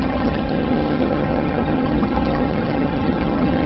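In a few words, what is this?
engine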